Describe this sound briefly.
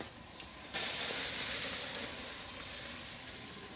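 Dense insect chorus: a steady, shrill, high-pitched drone.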